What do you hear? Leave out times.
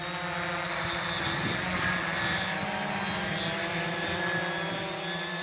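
HobbyKing Quanum Spider 700 multirotor drone in flight: its propellers give a buzzing whine whose pitch wavers up and down with the throttle.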